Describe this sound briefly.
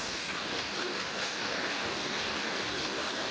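Freight cars of a long CSX train, mostly covered hoppers, rolling steadily past on steel wheels with a continuous rumble and clack over the rail.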